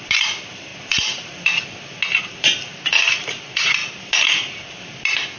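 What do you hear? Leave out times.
Steel spoon scraping and knocking against stainless-steel idli plate moulds and a steel bowl as steamed grated tapioca is scooped out.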